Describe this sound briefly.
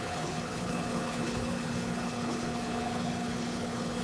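Injection moulding machine running with its stack mold clamped shut mid-cycle.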